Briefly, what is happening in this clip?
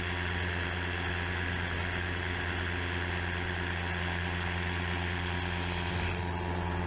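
Gyrocopter engine and propeller running steadily during the climb after takeoff, with wind hiss on the onboard microphone.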